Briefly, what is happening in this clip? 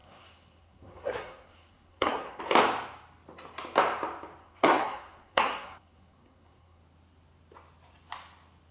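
Plastic parts of robot vacuum cleaners being handled: a cleaning brush tool and the dustbins taken out and put back, giving a string of separate clicks, knocks and short scrapes with short pauses between them.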